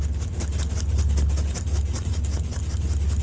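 Fingers rubbing and squeezing a Beanie Baby snowman plush close to the microphone: a rapid run of scratchy fabric-rubbing sounds over a steady low hum.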